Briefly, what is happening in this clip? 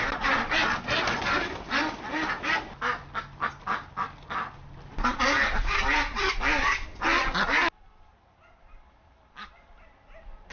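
A flock of ducks quacking densely and loudly, many calls overlapping.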